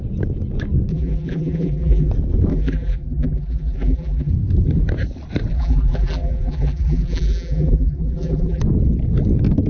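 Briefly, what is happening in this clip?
Heavy wind rumbling on the microphone, with scattered sharp clicks over it as a hooked fish is cranked in on a baitcasting reel.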